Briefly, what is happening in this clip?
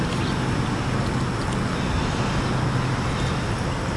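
Steady outdoor wind and water noise with a low hum underneath, and no distinct events.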